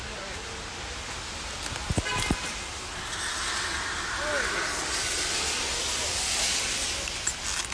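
Street traffic on a wet road, with tyre hiss swelling and fading through the middle. Two sharp knocks from the phone being handled come about two seconds in.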